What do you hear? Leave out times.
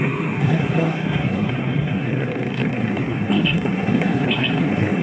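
Road traffic: a steady hum of passing cars and motorcycle engines.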